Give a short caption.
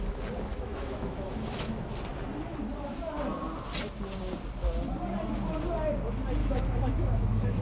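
Several people talking indistinctly.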